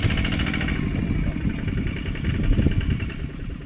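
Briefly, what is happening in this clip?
ZT 155 tractor engine chugging steadily as it pulls a loaded trailer away.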